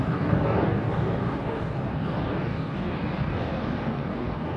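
Large jet aircraft flying low overhead: a steady roar of jet engines, heaviest in the low range and slowly fading as they pass.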